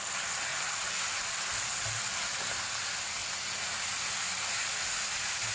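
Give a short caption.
Minced meat and diced carrot sizzling steadily in a frying pan as they are stirred with a wooden spatula.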